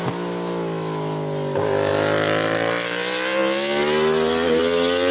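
Racing motorcycle engine running at high revs, its note slowly rising in pitch, with a short break about one and a half seconds in.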